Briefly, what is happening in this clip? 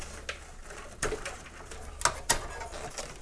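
Ribbon cables and power connectors being unplugged and pulled out of an old AT computer case by hand: irregular rustling and plastic clicks, with a few sharper knocks.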